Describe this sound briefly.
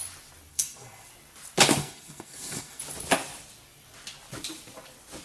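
Belongings being handled and dropped into cardboard boxes: irregular knocks, thuds and rustles.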